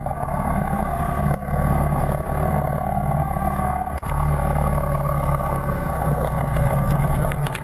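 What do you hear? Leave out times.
Dirt bike engine running steadily under way, with occasional sharp knocks from the bike hitting bumps on the trail.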